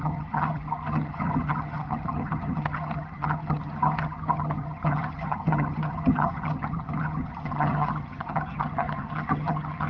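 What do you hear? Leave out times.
Outrigger canoe under way: paddle blades repeatedly catching and splashing in the water, over a continuous wash of water rushing past the hull and outrigger float.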